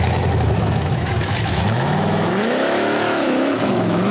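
Rock bouncer buggy's engine revving hard as it climbs a rock ledge: a low steady drone, then about halfway through the pitch climbs sharply, dips and rises again.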